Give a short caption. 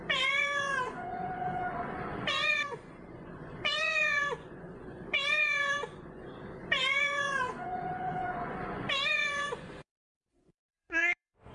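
A domestic cat meowing over and over.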